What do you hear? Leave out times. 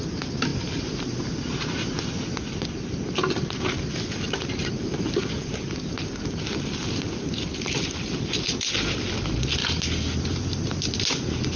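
Dry branches and twigs being snapped and broken by hand.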